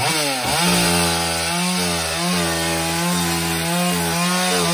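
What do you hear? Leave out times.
Holzforma G444 two-stroke chainsaw (a Stihl 044 clone) revved up and down several times.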